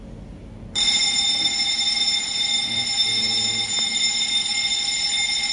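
Building fire alarm sounding with a loud, steady ringing tone that starts about a second in. The smoke detector under test has picked up the tester's test smoke and tripped the alarm.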